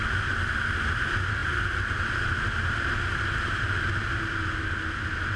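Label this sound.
snowmobile engine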